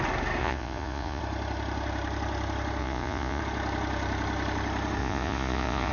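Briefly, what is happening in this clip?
Fiat 480 tractor's three-cylinder diesel engine running steadily while the tractor pushes soil with a front blade.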